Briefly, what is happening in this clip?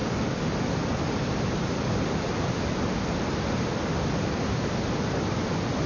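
Loud, steady rushing of a river's whitewater rapids and cascades pouring over rocks, unbroken throughout.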